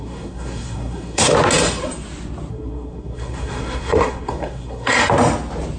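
A few short knocks and clinks of a kitchen knife and glassware on a countertop while a lemon is cut: one about a second in, a lighter one about three and a half seconds in, and a quick double knock about four and a half seconds in.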